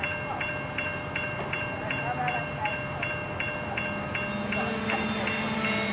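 Level crossing warning bell ringing steadily, nearly three strikes a second, over the rumble of CGSY grain hopper wagons rolling past on the rails. A low steady hum joins in about four and a half seconds in.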